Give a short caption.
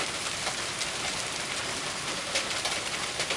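Hail and heavy rain falling: a steady hiss of rain with many sharp clicks of hailstones striking the concrete sidewalk and the ground around it.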